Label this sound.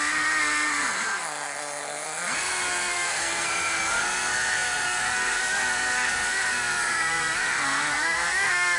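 chainsaw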